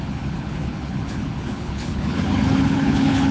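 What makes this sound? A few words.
excavator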